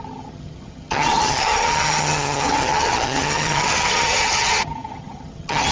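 Biscuit joiner's motor running with a steady whine whose pitch wavers slightly. It starts abruptly about a second in, cuts off suddenly about five seconds in, and comes back just before the end.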